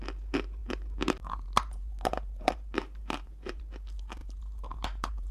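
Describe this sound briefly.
Close-miked biting and chewing of a white chalky lump: a dense, irregular run of sharp crunches and clicks over a constant low hum.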